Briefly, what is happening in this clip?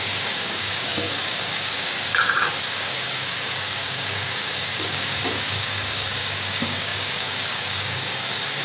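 Beef and Chinese celery stir-frying with garlic in a nonstick pan: a steady sizzle, with scattered clicks and scrapes as a spoon turns the food.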